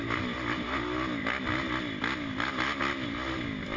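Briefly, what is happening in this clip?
KTM 525 quad's single-cylinder four-stroke engine racing through woods.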